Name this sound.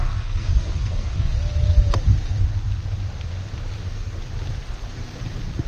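wind on microphone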